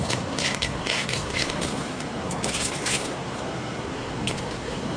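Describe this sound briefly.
Aluminium foil crinkling and rustling in irregular bursts as it is gathered and wrapped tightly around a head of garlic.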